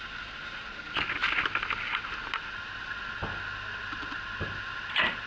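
Light metal clicks of an outboard's gear-shift linkage being worked between neutral and forward: a quick run of small ticks about half a second in, two sharp clicks around one and a half seconds in, and a louder clack near the end.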